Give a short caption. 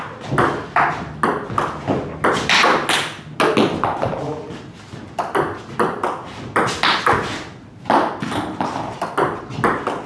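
Table tennis ball clicking off the bats and the table in quick rallies, one bat faced with long-pips rubber playing backhand attacks against backspin. The clicks come in runs with brief pauses between rallies.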